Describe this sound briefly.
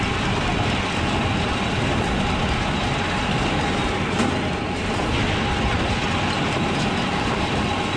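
Steel hay wagon rattling steadily as it is towed over a hayfield behind a running New Holland 570 small square baler and its Case IH Maxxum 5140 tractor.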